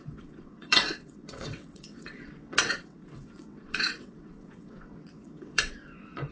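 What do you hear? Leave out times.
Metal spoon and fork clinking and scraping against a plate while food is scooped up, about a dozen sharp, irregularly spaced clinks.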